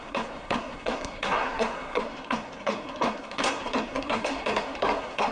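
A steady, even beat of sharp tapping strikes, about three a second.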